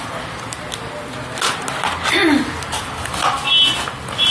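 Cardboard shipping box being slit open with a small blade and handled: two sharp clicks or knocks with short bursts of scraping and rustling between them.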